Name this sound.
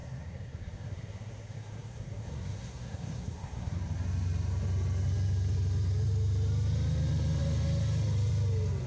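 UTV engine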